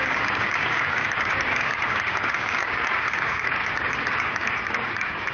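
Audience applauding, a dense steady clatter of many hands that begins to fade near the end.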